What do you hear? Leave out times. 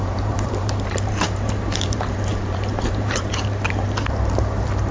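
Crisp breaded crust of a large Taiwanese-style fried chicken cutlet crackling and crunching as it is handled, broken and bitten, with chewing, in scattered crunches over a steady low hum.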